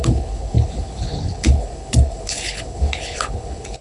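Thick yogurt soufflé cake batter pouring in a stream into a parchment-lined cake tin, landing in soft, irregular plops, with a few light clicks; it cuts off near the end.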